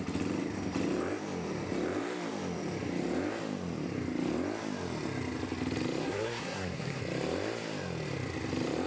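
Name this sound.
motorcycle engine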